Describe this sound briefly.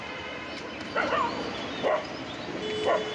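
A dog barking and yipping.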